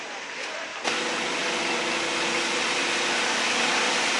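Buses idling: a steady engine hum under a broad wash of street noise, cutting in suddenly about a second in after a quieter hiss.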